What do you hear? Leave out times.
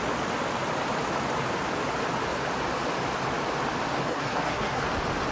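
Cascading mountain creek: a steady rush of water tumbling over rocks.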